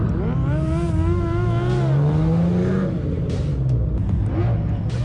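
Mercedes-AMG GT R's twin-turbo V8 revving hard as the car launches away, its pitch rising steadily for about three seconds, with tyres squealing over it.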